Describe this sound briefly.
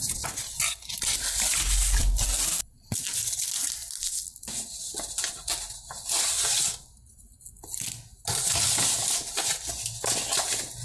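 Paper and plastic food packaging crinkling and tearing as it is handled.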